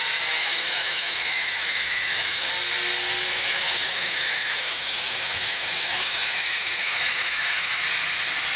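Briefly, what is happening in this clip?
Motorized equine dental float with a rotary disc grinding horse incisors during a minor incisor correction.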